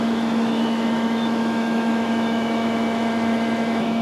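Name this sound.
machine hum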